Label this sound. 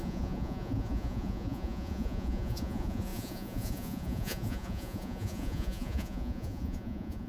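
truck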